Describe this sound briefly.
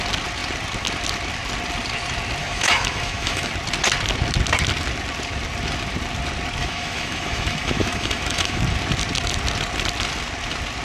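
Wind buffeting an action camera's microphone on a bicycle climbing a road.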